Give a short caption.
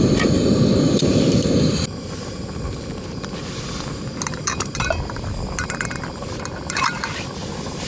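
Camping gear being handled: scattered small metallic clinks and clicks.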